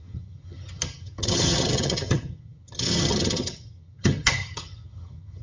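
Underwood Elliott-Fisher book typewriter being moved along its metal rails: two sliding runs of about a second each, with a few sharp clicks and knocks before and after.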